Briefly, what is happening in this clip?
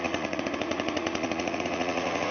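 Stihl 064 AV two-stroke chainsaw power head starting.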